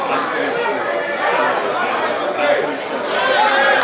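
Live football-ground sound: overlapping shouts and chatter of players on the pitch and a small crowd of spectators, growing a little louder near the end.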